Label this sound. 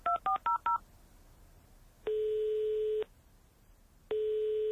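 DTMF tones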